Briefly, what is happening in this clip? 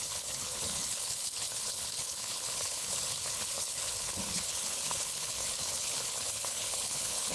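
Gourd and brinjal pieces sizzling as they fry in oil in a pot, a steady hiss with a few faint ticks now and then.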